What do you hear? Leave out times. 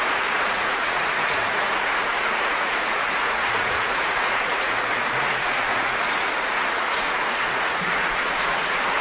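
Theatre audience applauding.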